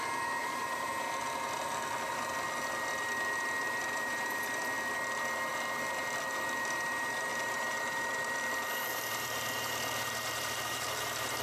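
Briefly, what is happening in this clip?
CNC milling machine spindle starting up and running with a steady whine while a 2-flute 13/16 inch end mill cuts a counterbore into a 15 series 8020 aluminum extrusion, with constant cutting noise.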